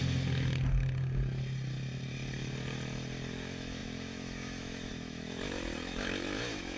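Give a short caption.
Dirt bike engine running as the bike is ridden along a trail.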